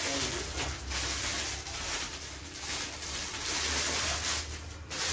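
Clear plastic wrapping crinkling and rustling as it is handled and pulled off a new purse.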